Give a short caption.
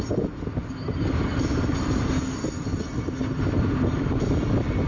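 Steady road rumble and engine hum inside a moving car's cabin, heard while driving.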